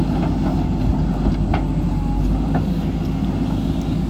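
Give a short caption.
A JCB backhoe loader's diesel engine runs steadily under load while the backhoe digs soil, with a few sharp knocks.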